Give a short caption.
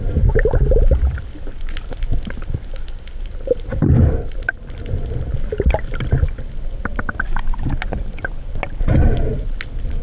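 Underwater water noise, a low rush with gurgling, broken by many scattered sharp clicks and knocks as a speared hogfish and the spear are handled.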